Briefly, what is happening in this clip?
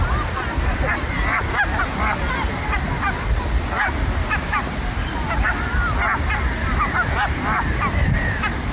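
A flock of barnacle geese calling: many short honks overlapping throughout, over the low rumble of wind on the microphone.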